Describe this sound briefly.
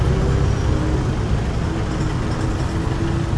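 Road traffic passing close by: cars driving and queuing in a bridge lane, a steady hum of engines and tyres.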